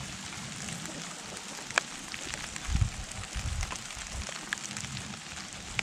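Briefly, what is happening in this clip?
Light rain falling outdoors: a soft, steady hiss dotted with scattered drop ticks.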